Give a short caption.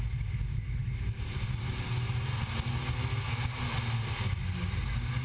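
Car engine under hard driving on an autocross course, its pitch rising and falling repeatedly as it accelerates and lifts between cones, over a heavy low rumble.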